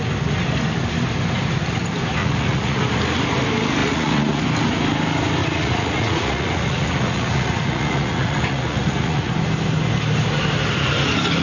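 A steady engine rumble over a bed of background noise, holding at an even level with no breaks.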